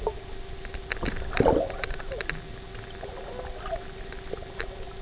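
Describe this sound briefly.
Underwater sound from a sports action camera in its waterproof case: scattered clicks and bubbling over a steady low tone.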